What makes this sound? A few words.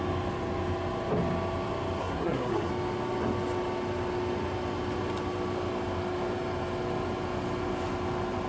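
lathe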